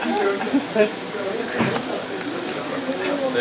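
Indistinct talk from several people at once, with a few short sharp clicks.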